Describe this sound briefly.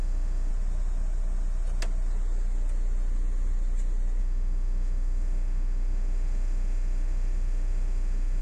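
Steady low rumble of an AC sleeper bus on the move, heard from inside the cabin.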